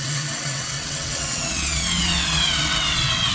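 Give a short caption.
INGCO 4 V cordless screwdriver motor whining as it drives a screw into a block of wood.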